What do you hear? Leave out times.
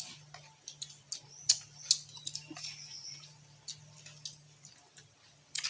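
Eating sounds: scattered sharp clicks and smacks of chewing and of hands picking at fish on banana leaves.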